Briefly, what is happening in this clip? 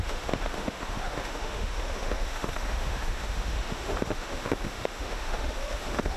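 Heavy rain pattering on pavement, full of sharp drop taps, with a low wind rumble on the microphone.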